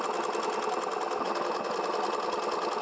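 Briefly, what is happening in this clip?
Brother Innov-is VQ4 computerised sewing machine running steadily on its own as it stitches a cursive embroidered name with the monogramming foot: a steady motor whine with rapid needle strokes.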